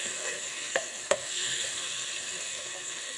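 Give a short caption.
Chopped onions and tomatoes sizzling steadily as they fry in a steel kadai.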